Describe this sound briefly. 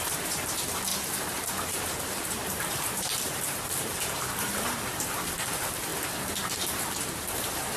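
Steady rain falling, an even hiss with the close patter of many individual drops.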